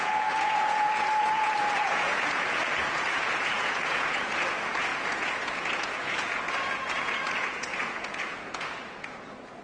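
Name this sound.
audience applause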